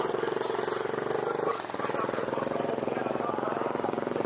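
An engine running steadily with a rapid, even pulsing, dipping briefly about one and a half seconds in.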